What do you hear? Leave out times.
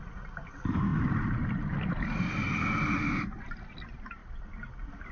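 Underwater water noise against a scuba diver's camera housing, broken by three long bursts of gurgling exhaled bubbles from a scuba regulator.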